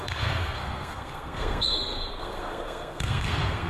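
A basketball bouncing on a hardwood gym court, with a sharp sneaker squeak about two seconds in, echoing in a large sports hall.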